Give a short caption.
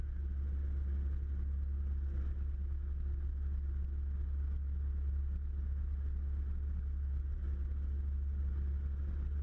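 Aeronca Champ's engine and propeller running at takeoff power, heard from inside the cabin as a loud, steady drone through the grass takeoff roll and liftoff.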